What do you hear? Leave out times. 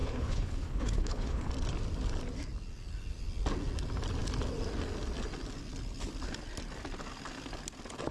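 Mountain bike ridden fast down a dirt jump trail: knobby tyres rolling on packed dirt, heavy low rumble and wind noise on the chest-mounted camera, with clicks and rattles from the bike.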